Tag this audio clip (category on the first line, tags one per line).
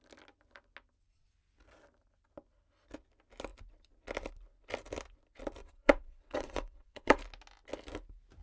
Sound effects > Objects / House appliances
cooking
nuts
slice
food